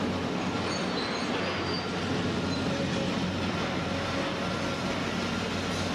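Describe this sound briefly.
Komatsu PC450LC high-reach demolition excavator running close by: a steady diesel engine hum under a dense mechanical clatter.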